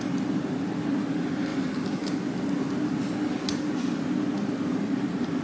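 Steady low hum of room noise with a few faint, light clicks and ticks from small UV DTF decals and their backing sheets being peeled and handled by hand.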